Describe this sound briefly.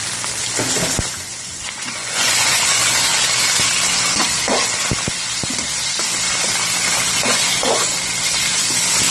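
Raw chicken pieces and chopped garlic sizzling in hot oil in a wok while being stir-fried, with the slotted spatula scraping and clicking against the pan.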